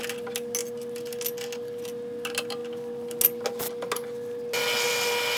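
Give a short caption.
Drill press running with a countersink deburring bit cutting chamfers into drilled holes in quarter-inch mild steel.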